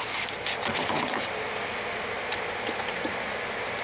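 Steady hum of a powered-up Hardinge HLV-H toolroom lathe, with a cluster of clicks and knocks in the first second and a half and a single click a little past three seconds in.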